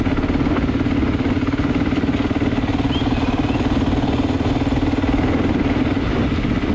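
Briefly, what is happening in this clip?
Honda XR dual-sport motorcycle's single-cylinder four-stroke engine running steadily at low speed, heard from the rider's own bike.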